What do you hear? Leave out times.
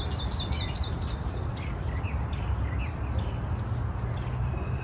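Outdoor ambience: birds chirping in short trilled series, over a steady low rumble.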